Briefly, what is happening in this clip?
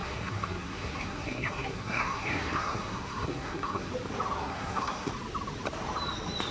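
Birds chirping and calling.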